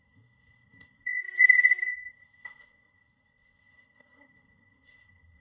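Black-naped oriole giving one loud, drawn-out whistled note with a fast warble, about a second long. A sharp click follows, then a few faint short notes.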